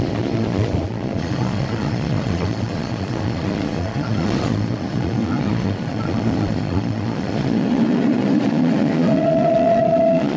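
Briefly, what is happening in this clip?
A narrow-gauge steam train running, with a steady rumble and rail clatter from the moving carriage, heard partly through an open carriage window.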